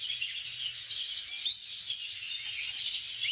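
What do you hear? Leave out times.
A dense chorus of small birds chirping and twittering, many short high chirps and trills overlapping without a break.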